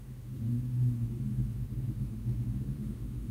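Low steady hum that swells slightly about half a second in. Near the end comes a faint brief rustle as embroidery floss is drawn through the cross-stitch canvas.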